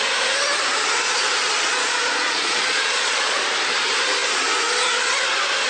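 Nitro-powered RC sprint cars' small two-stroke glow engines running at high revs on track: a steady, dense buzz whose pitches waver up and down as the cars come and go.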